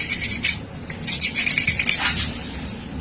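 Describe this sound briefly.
A toothbrush scrubbing a cat's teeth.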